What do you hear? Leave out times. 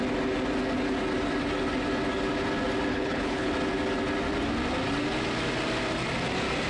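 DON-1500B combine harvester running at close range, a loud, steady mechanical drone with several held tones.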